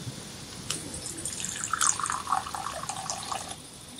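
Tea being poured from a small brass teapot into a cup: a short clink about a second in, then a trickling pour for about two seconds that stops shortly before the end.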